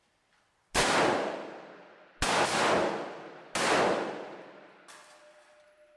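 Three rifle shots about a second and a half apart. Each leaves a long, echoing decay in the enclosed indoor firing range. A couple of faint sharp clicks follow.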